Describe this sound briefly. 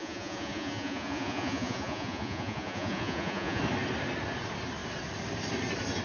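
Swarna Shatabdi Express, hauled by a WAP-7 electric locomotive, passing at full speed.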